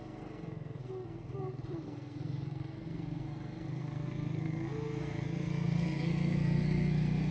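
Engine of a road vehicle running as it drives along, a low pulsing note that grows louder about two-thirds of the way in, with road and wind noise.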